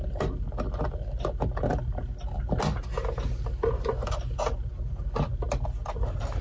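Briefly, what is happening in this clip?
Scattered sharp clicks, taps and scrapes of tools working at a stuck clock rim to pry it free, with a handful of louder snaps spread through.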